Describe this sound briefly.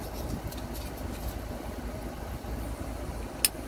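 Steady low rumble of a car idling, heard from inside the cabin.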